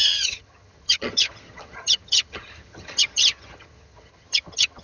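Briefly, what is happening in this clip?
Birdsong.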